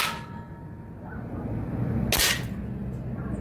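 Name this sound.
air rifle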